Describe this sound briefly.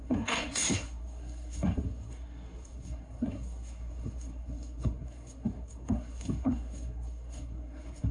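A metal spoon and hands working raw meatloaf mixture in a glass loaf pan: scattered clinks and taps against the glass and pats on the meat.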